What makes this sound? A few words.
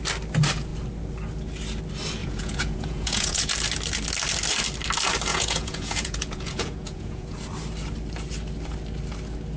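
card pack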